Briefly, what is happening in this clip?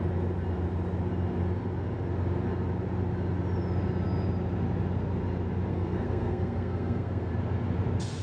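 GO Transit diesel locomotive 648 running steadily at the platform.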